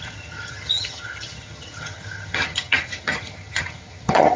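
Several soft clicks and knocks in the second half, then one loud, sharp knock or thud near the end.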